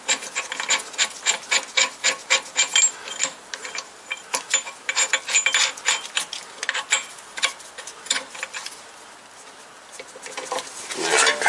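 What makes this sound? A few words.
caliper wind-back tool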